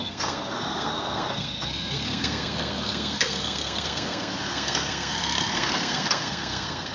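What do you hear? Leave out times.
ACE 14XW hydra crane's diesel engine running as the crane drives along a road, heard from on board along with road and wind noise.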